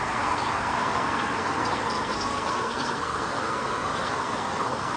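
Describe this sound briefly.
Outdoor riverbank ambience: a steady hazy hum that slowly sinks in pitch.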